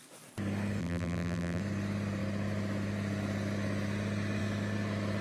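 A steady, low engine-like drone starts abruptly about half a second in and holds at an even level.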